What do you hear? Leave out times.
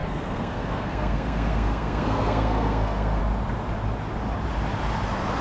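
Road traffic on a busy city street: steady engine and tyre noise.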